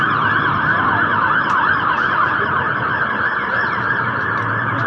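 Emergency vehicle siren in fast yelp mode: a rapid up-and-down warble repeating about four to five times a second.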